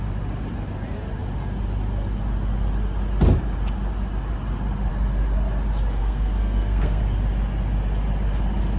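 Steady low rumble of road traffic and idling vehicles, with one sharp knock about three and a half seconds in.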